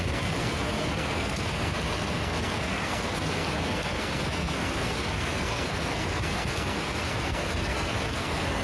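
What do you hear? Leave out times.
Steady heavy rain pattering on garden plants and paved steps, a constant even hiss. A few soft low rumbles swell under it.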